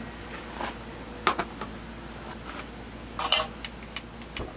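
Metal tongs clinking against a small grill pan and tabletop stove as meat is laid on it: a few sharp clinks, with a quick cluster about three and a half seconds in and a duller knock near the end, over a steady faint hiss.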